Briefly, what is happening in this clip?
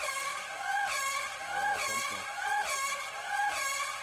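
High-revving 2.5 cc two-stroke glow engine of a tethered speed model car running flat out on its circular track.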